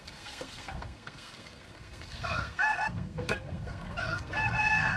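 A rooster crowing twice: a short crow about two and a half seconds in and a longer one about four and a half seconds in.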